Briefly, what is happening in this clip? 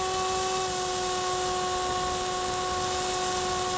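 Electric motor and propeller of an FPV radio-controlled plane whining at a steady pitch, picked up by the onboard camera, with wind rushing over the airframe.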